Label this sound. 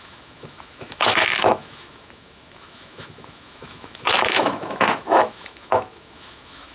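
lead jig heads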